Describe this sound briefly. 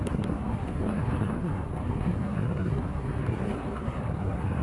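Wind buffeting the microphone of a bike-mounted camera while riding, a steady low rumble.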